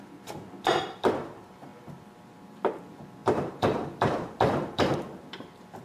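Sharp metal knocks as a piston clamped in a ring compressor is tapped and worked down into the air compressor's cylinder: two about a second in, then a quicker run of five or six in the second half.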